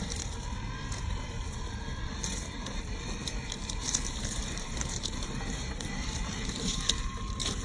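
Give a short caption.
RC crawler truck's electric motor and gearbox whining, its pitch wavering with the throttle, while its six tyres crunch over dry leaves, twigs and loose dirt with scattered small clicks and crackles.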